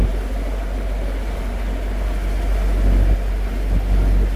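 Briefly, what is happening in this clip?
Small passenger ferry's engine running steadily as the boat cruises, a low rumble, with wind buffeting the microphone.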